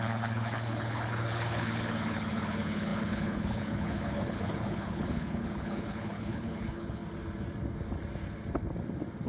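Single-engine floatplane on its takeoff run at full power: its engine and propeller drone as it passes close, then fade into a rushing noise as it speeds away over the water. Wind gusts on the microphone near the end.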